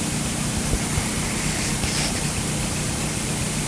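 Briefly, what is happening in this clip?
Small homemade pulse motor with a magnet rotor and drive coil running steadily at full speed: a faint, even hum.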